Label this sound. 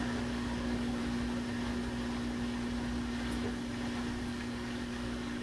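washing machine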